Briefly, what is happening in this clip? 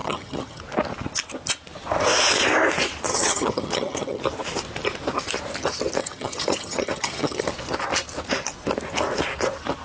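Close-miked eating sounds: crunchy bites into a crisp fried coating and wet chewing, a steady run of sharp crackles.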